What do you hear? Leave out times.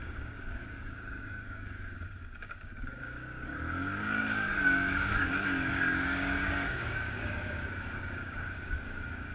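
Single-cylinder four-stroke ATV engine running along a dirt trail.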